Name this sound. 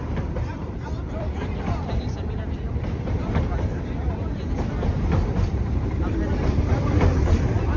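subway train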